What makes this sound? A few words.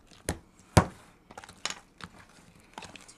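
kitchen utensils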